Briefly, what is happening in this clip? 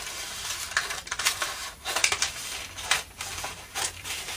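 Scissors cutting through clear cellophane florist's wrap, with irregular snips and the plastic crinkling and crackling as it is handled.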